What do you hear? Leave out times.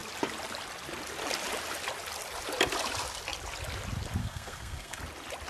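Shallow sea water washing among shore rocks.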